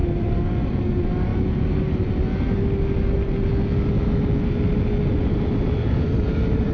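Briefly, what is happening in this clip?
BMW S1000RR's inline-four engine running at road speed, with wind rushing past the helmet.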